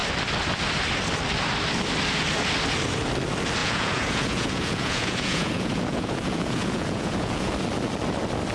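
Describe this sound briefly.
Yamaha VMAX 1700's V4 engine running at highway speed under heavy wind noise on the microphone, a steady loud rush.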